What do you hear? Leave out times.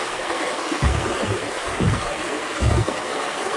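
River water running and trickling steadily, soft and low in level.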